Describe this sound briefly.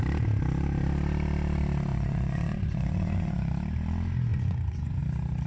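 Motorcycle engine revving up and down under load as the bike struggles through deep, sticky mud, its rear tyre packed with mud. The engine note swells and sags several times.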